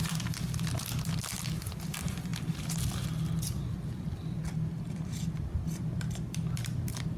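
Foil trading-card pack wrapper crinkling and crackling in gloved hands, with tearing as the hard-to-open pack is worked open. A steady low hum lies under it.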